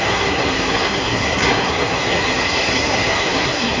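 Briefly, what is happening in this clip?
Freight train of empty flat wagons rolling past close by: a steady rushing rumble of steel wheels on rail with a faint high wheel squeal, slowly getting quieter.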